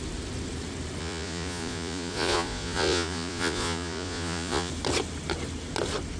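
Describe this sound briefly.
A spatula stirring chopped chilies and onions in a metal wok over a faint steady sizzle.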